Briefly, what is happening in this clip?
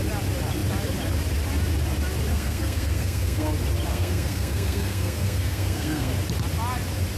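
Volleyball being struck by players' hands.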